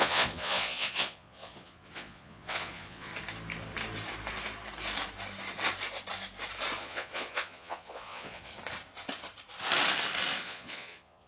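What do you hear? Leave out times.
Paper LEGO parts bag crinkling and rustling as it is handled and torn open, mixed with the clicking clatter of small plastic bricks tumbling onto a wooden table.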